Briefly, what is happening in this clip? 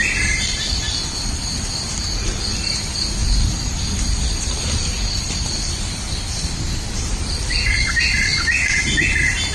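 Countryside ambience: a steady high insect drone.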